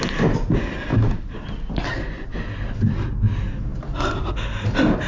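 A person breathing hard close to the microphone, with a few soft knocks of footsteps on wooden stairs.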